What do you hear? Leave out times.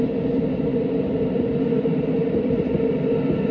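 Tokyo Metro 17000 series subway train running at speed through a tunnel, heard from inside the car: a continuous rumble of wheels on rail with a steady low hum.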